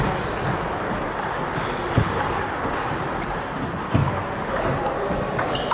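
Table tennis balls clicking off bats and tables in irregular scattered ticks, from several tables in play at once, over a steady background murmur of a busy hall.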